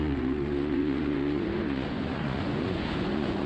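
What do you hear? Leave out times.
Motocross dirt bike engine being ridden hard, its pitch climbing and falling again and again as the throttle is opened and eased, heard from a helmet camera with wind rushing over the microphone.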